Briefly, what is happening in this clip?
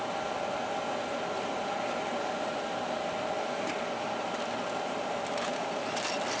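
A steady machine hum, with a few clicks and rustles as small plastic toy-tool parts and a plastic bag are handled.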